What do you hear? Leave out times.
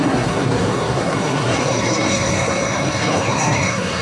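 Van assembly-line machinery running on the factory floor.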